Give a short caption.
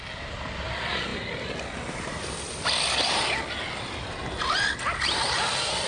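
Arrma Outcast 6S RC truck driving.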